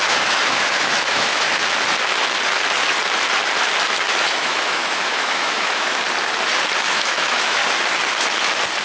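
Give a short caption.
Heavy rain falling steadily: a dense hiss of drops on surfaces, with a few light taps and clicks.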